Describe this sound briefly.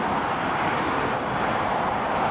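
Steady motorway traffic.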